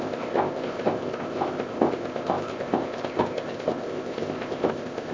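Water-powered wool carding machine running, its drums and drive belts turning with a steady clatter and a regular knock about twice a second.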